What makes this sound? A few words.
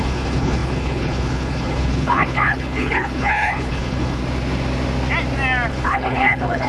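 airplane engine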